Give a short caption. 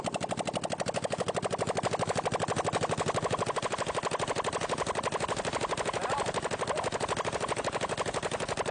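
Honda CB450 air-cooled parallel-twin engine running with no exhaust pipes fitted: a loud, rapid popping straight from the open exhaust ports.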